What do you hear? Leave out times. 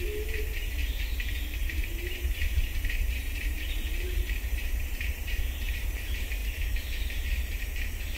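Rainforest insect chorus: many insects chirring in a steady, high, fast-pulsing drone.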